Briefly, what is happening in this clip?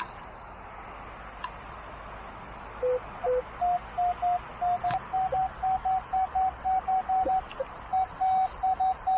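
Metal detector in Park 1 mode giving target tones as the coil is swept over the grass: two short low beeps.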